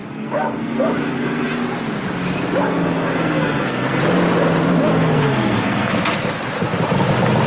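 Ford Gran Torino's engine running as the car drives up an alley toward the listener, its note rising and falling and growing louder as it nears, loudest about seven and a half seconds in.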